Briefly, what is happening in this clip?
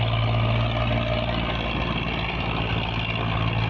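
Farmtrac 6055 and Eicher 485 diesel tractor engines running hard under load as the two tractors pull against each other, with a steady engine note.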